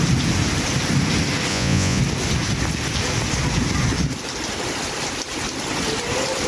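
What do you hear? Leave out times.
Heavy monsoon rain pouring down steadily. Deep rumbles swell up several times.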